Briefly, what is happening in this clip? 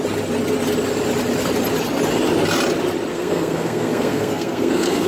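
Heavy diesel truck engine running under load.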